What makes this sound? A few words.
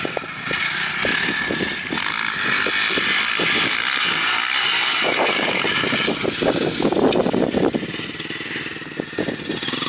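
dirt bike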